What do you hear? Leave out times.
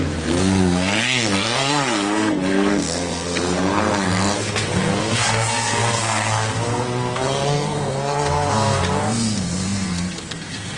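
Engines of several old wreck-race cars revving hard on a dirt track, their pitch rising and falling again and again as they accelerate and back off through the bends, with overlapping engine notes from different cars.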